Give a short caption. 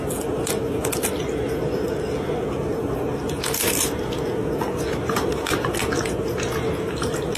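A cat crunching and chewing a crisp romaine lettuce leaf, with scattered sharp crunches over a steady low hum.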